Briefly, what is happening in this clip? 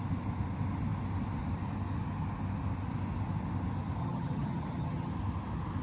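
Engine running steadily.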